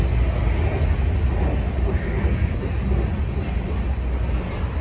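Freight train's covered hopper cars rolling past close by: a loud, steady low rumble of steel wheels on the rails.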